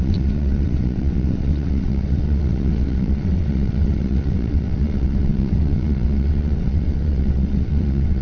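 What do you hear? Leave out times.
Cabin noise of a pickup truck driving at speed on an asphalt road: a steady low rumble of tyres and engine, with a few faint clicks.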